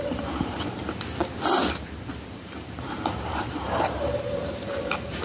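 A single short, sharp burst of breath noise from a person, a little under two seconds in, over a faint steady hum, with a few faint clicks afterwards.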